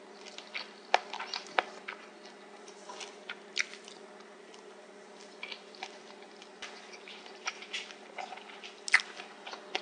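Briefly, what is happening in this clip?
Close-miked chewing of spicy stir-fried pork cartilage (odolppyeo).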